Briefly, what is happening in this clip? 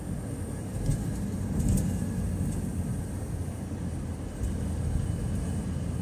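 Car driving at highway speed, heard from inside the cabin: a steady low rumble of road, tyre and engine noise, with a few light clicks now and then.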